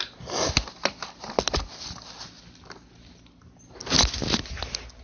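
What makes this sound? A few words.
handling noise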